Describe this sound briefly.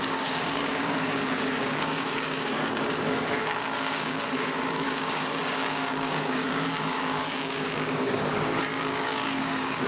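Whelen Modified race cars' V8 engines running hard as the pack laps the oval, a steady, loud engine drone.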